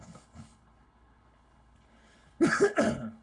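A man coughing, a short cluster of several coughs about two and a half seconds in. Before it there is a quiet pause with two faint short sounds.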